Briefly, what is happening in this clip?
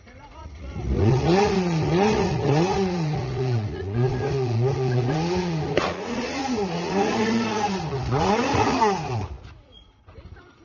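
A rally car's engine coming through a corner on a special stage, its pitch rising and falling over and over as the driver works the throttle and gears.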